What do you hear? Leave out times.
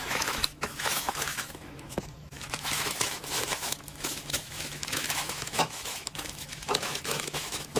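Plastic packaging and bubble-wrap pouches crinkling and crackling as they are handled and packed, in irregular bursts of sharp rustles.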